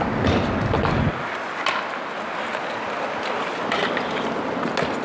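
Stunt scooter's deck and wheels knocking against a concrete ledge and pavement: about five sharp knocks spread out, over a steady hiss of outdoor noise.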